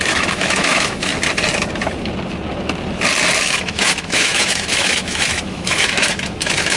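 Paper takeout bag rustling and crinkling in irregular bursts as a hand rummages in it and pulls out wrapped food.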